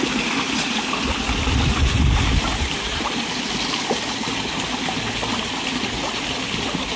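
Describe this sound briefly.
Steady rush of running water, like a stream or fountain.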